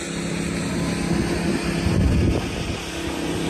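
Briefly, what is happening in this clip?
Steady drone of small petrol engines running at constant speed: power trowels floating a fresh concrete slab. A few loud low rumbles of wind buffet the microphone.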